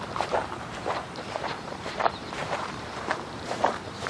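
Footsteps on dry, dead grass, about two steps a second.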